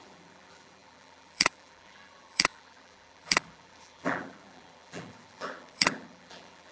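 Computer mouse clicking: four sharp clicks about a second apart, each a quick press-and-release double click, with softer ticks between them.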